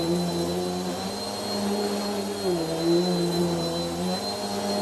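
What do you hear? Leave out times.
Bissell PowerForce upright vacuum cleaner running while it is pushed back and forth over a carpeted rug.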